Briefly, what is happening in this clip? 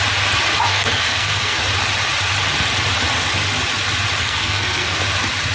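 Sugar-and-water syrup boiling in a nonstick pan with orange slices simmering in it: a steady, faint bubbling hiss.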